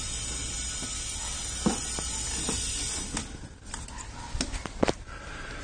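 R134a refrigerant gas hissing steadily as it is let from the cylinder through the gauge manifold into the freezer's sealed system during charging, cutting off a little over three seconds in. A few light clicks follow.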